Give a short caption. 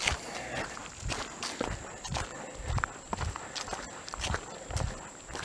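Footsteps of a person walking at a steady pace on a dirt trail scattered with leaves, with occasional sharper rustles.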